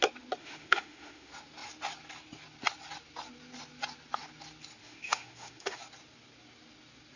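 Chicken pieces being tossed and pressed through dry breadcrumbs in a container: an irregular run of crisp, crunchy scrapes and taps that stops about six and a half seconds in.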